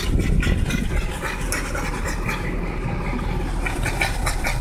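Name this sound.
dog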